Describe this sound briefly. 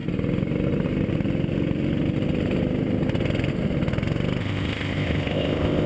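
Go-kart engines running close by, one revving loudly with an unsteady pitch.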